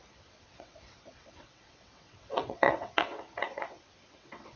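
A few light taps of small plastic toy figures being set down on a tabletop, clustered about two and a half to four seconds in.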